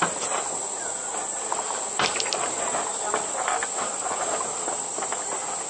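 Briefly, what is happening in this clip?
Insects droning steadily at a high pitch in rainforest. A few sharp knocks cut in.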